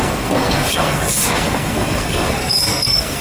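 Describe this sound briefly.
LNER A3 steam locomotive Flying Scotsman, a three-cylinder Gresley Pacific, moving slowly through a station: a low running rumble with sharp exhaust beats at uneven intervals.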